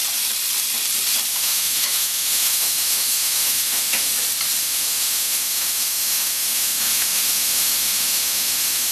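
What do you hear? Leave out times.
Cubes of pork belly sizzling steadily in a non-stick frying pan, with light ticks and scrapes of wooden chopsticks turning the pieces.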